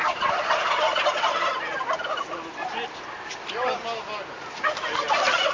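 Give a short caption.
A crowded flock of domestic turkeys calling all at once: a dense, continuous din of many short overlapping calls.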